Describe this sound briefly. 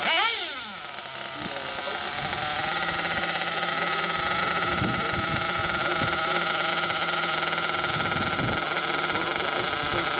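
Small nitro RC car engine running at a steady high pitch.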